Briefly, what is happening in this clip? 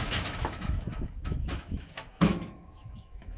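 Wooden 2x10 plank and the steel coil cradle of a seamless gutter machine being worked by hand.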